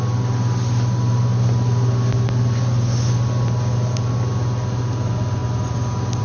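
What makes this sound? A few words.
rumble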